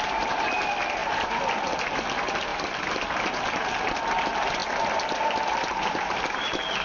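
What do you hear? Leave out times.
Theatre audience applauding steadily at a curtain call, a dense continuous clapping with voices calling out above it now and then.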